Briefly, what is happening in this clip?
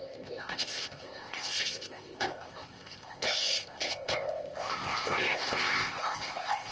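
A steel spoon stirs fried boondi into sugar syrup in an aluminium pan, scraping and clinking against the pan in irregular strokes.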